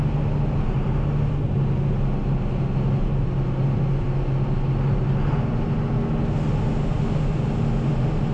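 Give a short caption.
Tractor engine pulling a grain cart, running at a steady speed as a continuous low hum.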